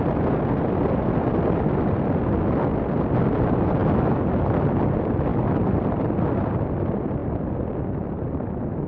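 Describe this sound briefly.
Wind rushing over the microphone of a camera on a moving motorcycle, a loud steady roar with road noise underneath.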